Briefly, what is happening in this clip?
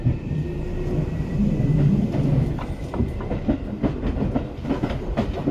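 Seibu 2000 series electric train running.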